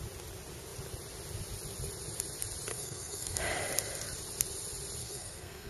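Campfire burning with a steady soft hiss and a few sharp crackles.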